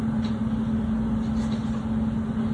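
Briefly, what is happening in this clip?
Steady low hum with a constant droning tone over a low rumble, the room's background noise, with a few faint soft ticks scattered through it.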